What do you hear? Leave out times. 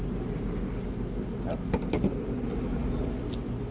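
Clear plastic wrapping crinkling and hard plastic toy parts clicking and knocking as they are unwrapped and handled, with scattered sharp clicks throughout. A steady low hum runs underneath, louder in the first part and fading.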